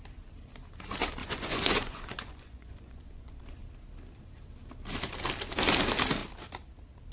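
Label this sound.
paper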